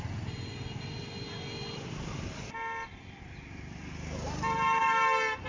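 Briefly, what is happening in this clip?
Vehicle horns honking over passing road traffic.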